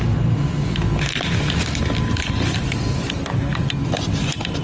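A string of small, irregular clicks and taps from hands working the camera and telescope, over a steady low background hum.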